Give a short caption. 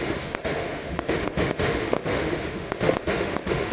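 Aerial fireworks going off in a dense barrage: many rapid bangs and crackles, one on top of another.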